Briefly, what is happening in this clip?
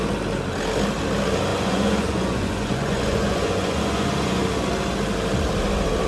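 Toyota D-4D four-cylinder turbodiesel engine idling.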